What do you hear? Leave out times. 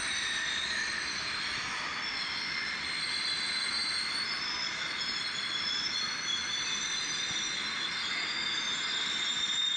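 Subway train pulling in along the platform and braking, its wheels and brakes squealing in several high, wavering tones over a steady rumble.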